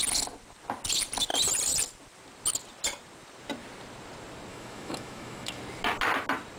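Manual hand-crank can opener cutting around the lid of a can of coconut milk, in short high metallic grinding bursts over the first two seconds, then a couple of clicks. A few sharp clicks come near the end.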